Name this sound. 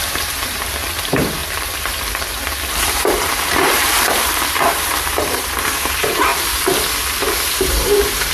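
frying shrimp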